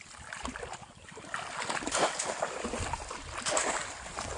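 Shallow water splashing and sloshing in irregular bursts, getting louder about one and a half seconds in.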